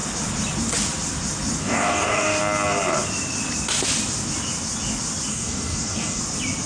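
A cow moos once, a single call of a little over a second about one and a half seconds in, over a steady high insect drone. Two sharp clicks come about a half and three and a half seconds in.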